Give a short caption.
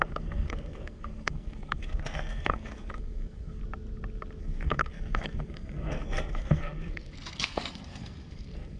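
Wind and rain on the microphone while walking over a wet, stony foreshore: a steady low rumble with many irregular sharp ticks, and a faint steady hum under it.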